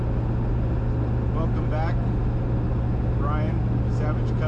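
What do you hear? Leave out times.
Steady drone of a pickup truck's engine and road noise heard inside the cab while driving, with a man's voice talking on and off over it.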